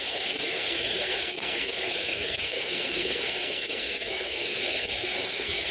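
Steady background hiss with no clear source, and a short sharp click about one and a half seconds in.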